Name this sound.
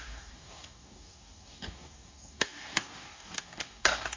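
torque wrench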